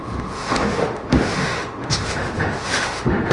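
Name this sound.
plastic film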